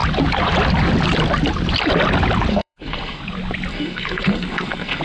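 Canoe paddling: paddle strokes splashing and dripping in the lake water, with a louder splash about two seconds in. The sound cuts out for an instant just before three seconds.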